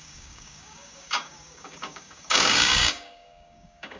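A cordless DeWalt driver clicks as a socket is fitted about a second in, then runs briefly on the trigger at about two and a half seconds, spinning for about half a second before its motor winds down with a fading whine.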